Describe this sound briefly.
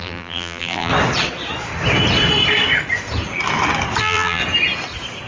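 Birds chirping now and then, with occasional light knocks and scrapes of dry firewood sticks being pushed into a clay mud stove.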